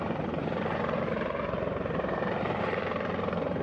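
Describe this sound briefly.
Bell 412 twin-turboshaft, four-blade helicopter flying past, its rotor and turbine sound steady and loud.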